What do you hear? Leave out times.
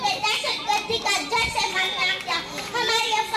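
A girl's voice delivering a speech in Urdu in a declaiming tone.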